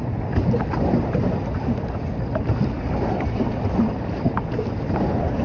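Wind buffeting the microphone over water splashing and lapping around a pedal boat as it moves across a lake, with small irregular splashes throughout.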